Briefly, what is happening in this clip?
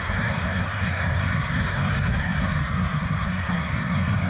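John Deere 6110M tractor's diesel engine running steadily under load, pulling a trailed field sprayer, with a steady hiss above it. It grows gradually louder as the tractor draws nearer.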